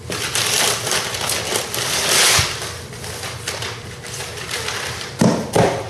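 A cardboard gift box being handled: rustling and light tapping, with a louder scraping rustle a couple of seconds in and two sharp knocks close together near the end.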